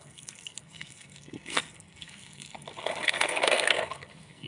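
Water sloshing and splashing in a plastic washtub as a small child moves about in it, with one sharp click a little under two seconds in and a louder burst of splashing about three seconds in.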